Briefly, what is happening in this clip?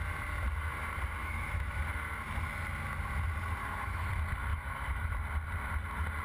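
Formula Vee race car's air-cooled Volkswagen flat-four engine running hard at racing speed, heard on board with heavy wind buffeting on the microphone; the engine note rises and falls gently.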